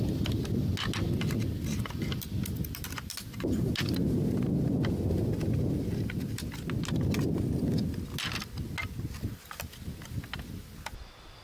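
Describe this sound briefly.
Boards being pried off a wooden wooden pallet with a wrecking bar: many sharp cracks, knocks and metal clinks.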